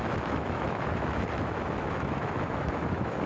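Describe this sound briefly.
Wind rushing over the microphone of a handlebar-mounted camera on a moving Honda motorcycle, mixed with engine and road noise. The sound is loud and steady.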